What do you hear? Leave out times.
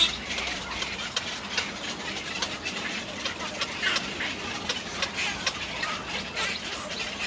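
Birds calling around the nest.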